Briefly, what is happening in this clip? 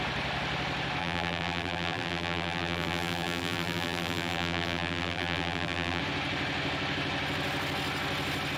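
Large band-saw mill running steadily through a giant teak log: a constant machine hum under the hiss of the blade in the wood.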